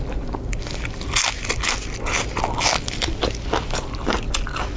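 Biting into and chewing a crisp green vegetable: many quick crunches and crackles.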